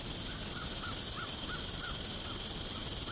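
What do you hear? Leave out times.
Steady chorus of field insects trilling at two high pitches.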